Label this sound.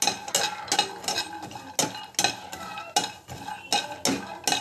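spatula stirring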